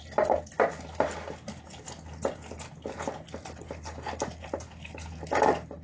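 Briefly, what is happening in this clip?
Dog eating soft, wet food from a plastic bowl: an irregular run of wet smacking, licking and chewing, with a few louder clicks scattered through.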